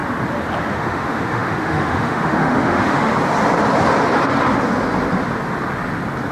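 A vehicle going past: steady road noise that swells to a peak about four seconds in, then fades.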